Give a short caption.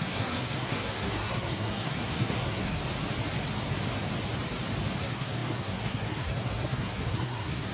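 A steady, even hiss of outdoor background noise, with no distinct calls, knocks or other events.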